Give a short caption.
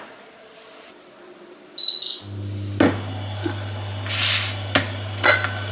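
Kitchen utensils being handled: a pot and a silicone steamer insert set down and fitted with sharp knocks and clatters.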